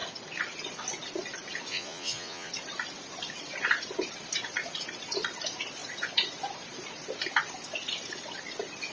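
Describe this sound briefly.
Steady rain falling, with a dense, irregular run of close drips ticking over the hiss of the downpour.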